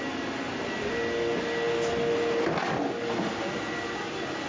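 Steady machinery hum and hiss in a car wash equipment room, with a high steady whine under it. About a second in, a stronger hum tone joins and runs until a sharp knock just under three seconds in.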